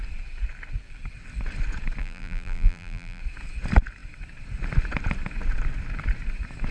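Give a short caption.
Mountain bike descending a loose rocky gravel trail: tyres crunching over stones and the bike clattering with frequent sharp knocks, over a steady rumble of wind on the camera microphone.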